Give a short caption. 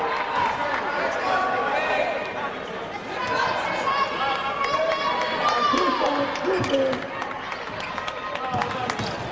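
Live basketball play on a hardwood gym floor: the ball bouncing repeatedly, short squeaks from sneakers, and shouting from players and the crowd, echoing in the hall.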